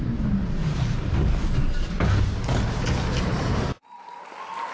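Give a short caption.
Tram traction motors whining over the rumble of the wheels on the rails, the whine falling slowly in pitch as the tram slows.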